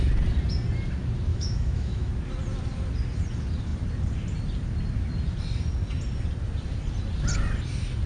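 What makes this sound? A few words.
birds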